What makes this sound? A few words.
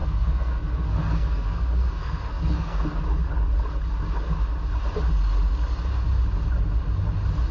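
sailboat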